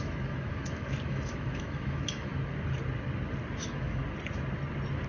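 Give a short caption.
Cooked prawn shells crackling as they are peeled by hand, with chewing.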